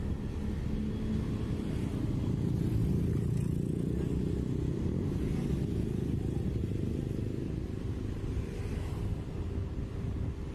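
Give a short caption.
Motorcycle engine running steadily while riding, with a dense low rumble of road and wind noise and a held, slightly wavering hum.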